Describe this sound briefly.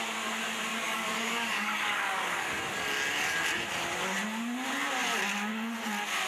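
Rally car engines revving hard under acceleration, the pitch climbing through each gear and dropping sharply at each shift, several times over as cars pull away and drive past.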